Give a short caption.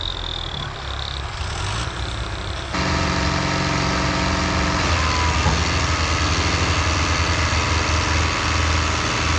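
Tractor diesel engines running hard, a steady pulsing throb, while hitched to a stuck trolley in mud.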